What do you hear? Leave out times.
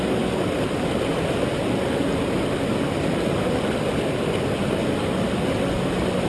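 Steady rushing of a rocky river's rapids, an even hiss of flowing water with no break.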